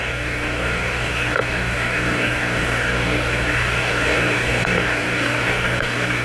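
Hum and hiss of the open air-to-ground radio channel, a steady low hum with a faint regular pulse in it. Three brief clicks come about a second and a half, five and six seconds in.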